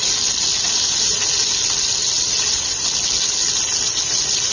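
Two whole tilapia shallow-frying in hot oil in a stainless steel pan, a steady sizzle with fine crackling.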